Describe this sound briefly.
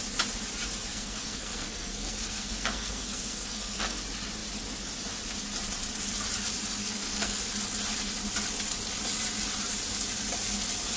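Egg pancakes with scallions sizzling steadily in oil on a flat-top steel griddle. A metal scraper now and then clicks and scrapes against the plate as the pancakes are turned.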